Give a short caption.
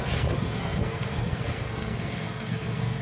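Ride-on lawn mower engine running steadily as the mower drives across the lawn.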